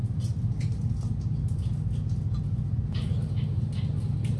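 A steel spoon scraping and clicking against a stainless steel bowl as it stirs a soft potato-and-vegetable mixture, over a loud steady low machine hum.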